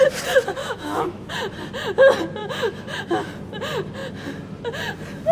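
A young woman gasping and crying out in short, strained breaths, each one rising and falling in pitch, as she struggles against an attacker pinning her down. The gasps thin out after about four seconds, with one last cry near the end.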